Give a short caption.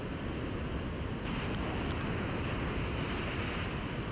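Heavy surf breaking against a rocky shoreline: a constant loud rush of crashing waves and churning foam, with wind on the microphone.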